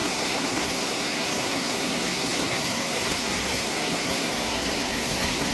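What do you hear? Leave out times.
Shallow rocky mountain stream running over stones: a steady rush of water.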